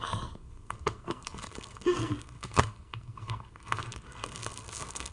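Plastic wrap sealed over a paper broth cup being picked at with long fingernails, then crinkled and torn back. The sound is a run of irregular crinkles and small clicks, with the sharpest snap about two and a half seconds in.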